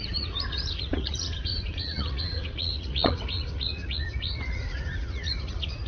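Several songbirds singing at once, a dense run of short high chirps and trills. Two sharp clicks stand out, the louder one a little past the middle.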